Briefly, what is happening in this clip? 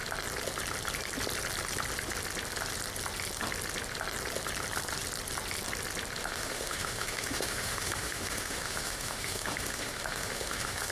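Mixed vegetables frying in hot oil in a pan: a steady sizzle with dense fine crackling throughout.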